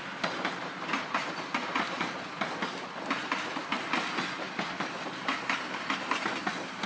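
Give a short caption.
Freight train rolling past.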